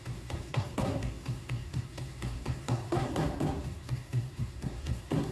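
Hands patting and slapping a ball of corn masa flat on a plastic sheet to shape a tortilla: a series of sharp pats, irregularly spaced, with a quick cluster a little past the middle.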